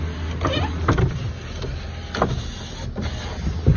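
2008 Ford F-150's power window motor running as a door window goes up and down, over a steady low hum.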